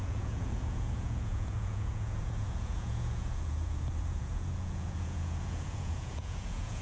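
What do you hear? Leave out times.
Steady rush of water pouring over a small concrete pond spillway, mixed with a heavy, uneven low rumble of wind buffeting the microphone.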